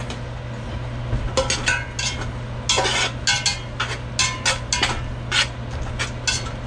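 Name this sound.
spatula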